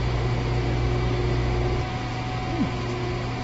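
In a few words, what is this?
hum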